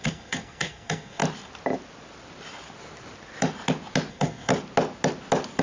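Wooden pestle pounding whole small rạm crabs (tiny brackish-water crabs) in a mortar, crushing them to get the meat and juice out for soup. The knocks come at a steady three to four a second, stop for about a second and a half midway, then start again.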